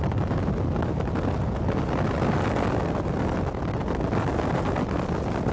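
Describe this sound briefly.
Strong wind rushing and buffeting against the microphone at the open window of a moving car.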